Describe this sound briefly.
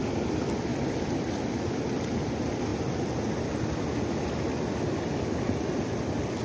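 A river in high flow rushing steadily over rocks: a constant, even rush of water, strongest in the low and middle range.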